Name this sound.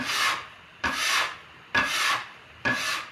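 bench scraper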